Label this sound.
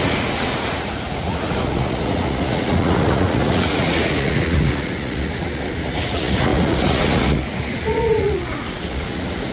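waves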